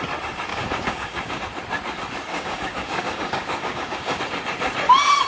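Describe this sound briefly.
Steam-hauled train heard from a coach window, with the steady running noise of the coaches on the track.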